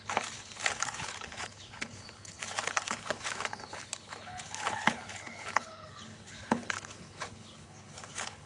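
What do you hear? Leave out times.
Dry red dirt clods crumbling in bare hands: irregular crunches, with loose powder trickling down into a plastic tub. Faint bird calls sound in the background.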